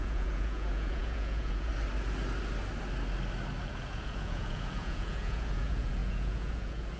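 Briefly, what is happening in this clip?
Street traffic: cars, a van and motorbikes passing close by with engine and tyre noise, mixed with passersby talking.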